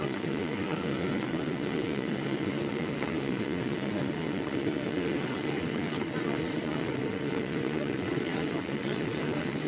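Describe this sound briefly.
Steady cabin noise of a Boeing 737-800 in flight, heard from a window seat.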